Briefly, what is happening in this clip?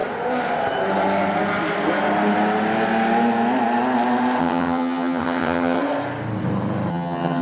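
Racing car engines accelerating hard at full throttle.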